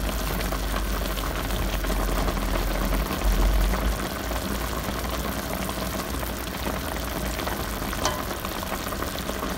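Chicken adobo simmering in a stainless steel pot, a faint steady sizzle and bubbling of the soy sauce, while a cooking spoon stirs the chicken and onion slices. One light knock about eight seconds in.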